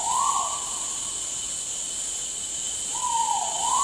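Great argus pheasant cock calling twice, about three seconds apart; each call is one note about a second long that dips in pitch and rises again. A steady high buzz of forest insects runs underneath.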